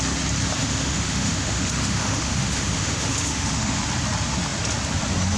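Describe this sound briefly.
Steady low rumble with an even hiss of outdoor background noise, and a few faint clicks.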